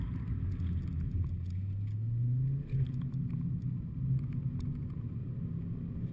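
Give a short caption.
Ford Focus RS engine driven hard on a race circuit, heard from inside the cabin.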